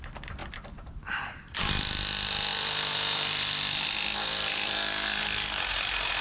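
Cordless impact wrench hammering steadily on a rusted 3/4-inch leaf-spring bolt of a saltwater boat trailer, working to break it loose. It starts about one and a half seconds in, after a run of light, rapid clicking.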